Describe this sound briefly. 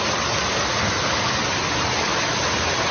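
Waterfall rushing: a steady, even hiss of falling water that does not change.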